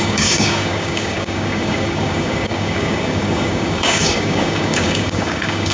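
A metal fork clinks against a stainless steel pot while stirring spaghetti in boiling water, with one sharp clink about three and a half seconds in and lighter taps around it, over the steady hiss of the boiling water.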